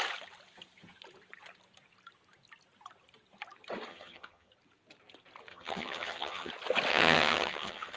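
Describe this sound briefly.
Farmed fish splashing and churning at the water's surface.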